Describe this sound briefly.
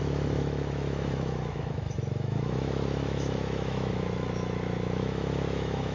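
Small motorcycle engine running steadily while riding along, its note dipping briefly a few times.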